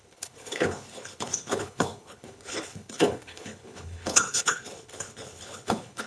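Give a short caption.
A fork beating flour and eggs in a bowl.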